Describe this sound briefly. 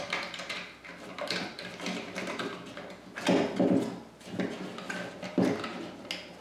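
A blue plastic old-work electrical box being handled and pushed against a drywall opening as wires are fed into it. Irregular plastic clicks, knocks and scrapes, with a few sharper knocks.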